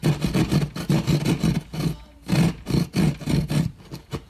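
Hand drywall jab saw cutting through drywall in quick back-and-forth strokes, about three a second, stopping about four seconds in.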